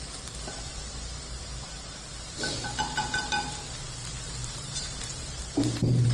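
Carrots and green peas frying in a pan, sizzling steadily as crumbled bread is tipped in from a plate, with a few light clicks and scrapes about two and a half seconds in and a louder thump near the end.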